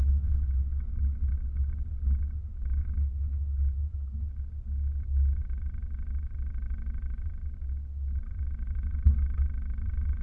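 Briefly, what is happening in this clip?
Toyota truck driving slowly over a rough dirt trail, a heavy low rumble of engine, drivetrain and wind buffeting as picked up by a hood-mounted action camera, with scattered knocks and rattles from bumps.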